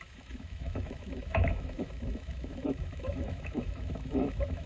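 Hand-cranked die-cutting machine rolling a sandwich of clear cutting plates, a die and cardstock through its rollers. It makes a low rumble with scattered creaks and knocks, and one sharp click about one and a half seconds in.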